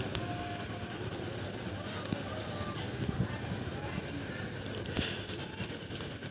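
A steady high-pitched trill with a few faint clicks.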